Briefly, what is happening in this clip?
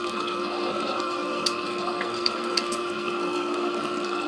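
Submersible backup sump pump running with a steady hum amid trickling, splashing water and scattered drip-like ticks. It is hesitating, running without yet pumping, because the water in the crock has dropped below its inlet.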